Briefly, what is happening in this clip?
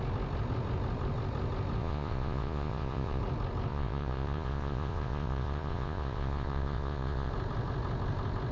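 Early 1999 Ford 7.3-litre Power Stroke V8 turbo-diesel idling steadily on a cold start; in the owner's view, a cold buzz test of the injectors has freed two sticking injectors for now.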